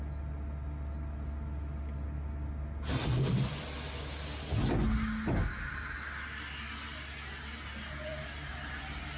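Steady hum of a powered-up machining center. About two and a half seconds in, a loud steady hiss sets in and runs on, with a few knocks over the next couple of seconds.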